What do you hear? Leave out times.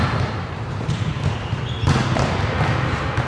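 Volleyballs being struck and bouncing on a hard gym floor during hitting drills.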